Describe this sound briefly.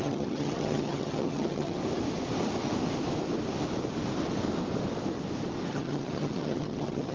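Surf breaking on a sandy beach mixed with wind blowing across the microphone, a loud, steady rush with no break.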